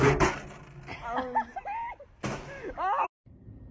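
Two loud bangs right at the start, then a voice calling out in short rising-and-falling cries, in two bursts. The sound cuts off suddenly shortly before the end, leaving a faint hum.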